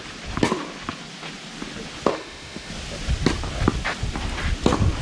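Tennis rally on a clay court: a tennis ball struck by rackets and bouncing, four sharp hits spaced about one to one and a half seconds apart, the first the loudest, with fainter knocks between them.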